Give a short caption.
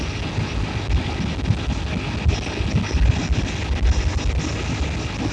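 Wind buffeting the microphone on a moving motorcycle: a steady rush of air with gusty low rumbling, over the road noise of the ride.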